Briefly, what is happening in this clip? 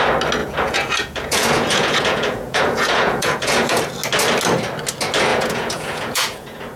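Wind gusting against the workshop, rattling and knocking at the building, with metal clinks from a motorcycle footboard and its bolts being fitted.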